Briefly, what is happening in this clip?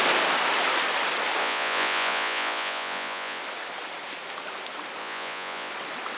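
Sea waves breaking against shoreline rocks and washing up over wet sand.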